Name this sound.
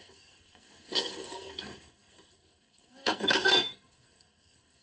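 metal tools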